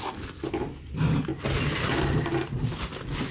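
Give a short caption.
Crinkling and crackling of a plastic bubble-wrap bag being handled and opened to take out metal costume jewellery, with a couple of sharp clicks.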